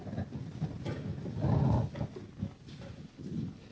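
Low, muffled shuffling and bumping of a congregation sitting back down, with a louder swell a little under two seconds in.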